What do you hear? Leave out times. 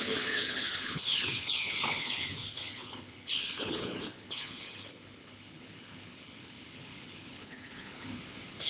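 Automatic toilet-paper roll packing machine running.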